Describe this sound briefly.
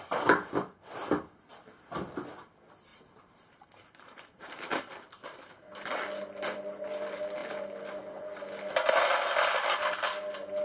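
Unpacking flat-pack pine furniture: a plastic bag of metal fittings crinkling and rustling, with irregular knocks and clatter as solid pine boards are lifted out of the cardboard box and set down.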